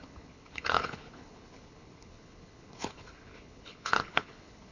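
Paper pages of a photobook being turned by hand: a soft swish of a page about a second in, then a few light paper flicks and ticks from the turning pages.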